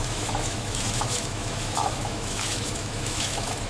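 A hand squeezing and kneading sliced onions with gram flour and spices in a glass bowl: soft squishing and rustling with a few faint clicks. The onions' own juice is binding the flour into pakora batter, with no water added.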